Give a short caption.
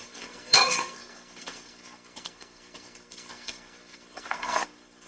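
Metal pans and trays clanking as they are handled and set down on a counter: several separate clatters.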